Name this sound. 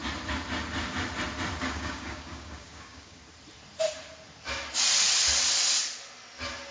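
steam train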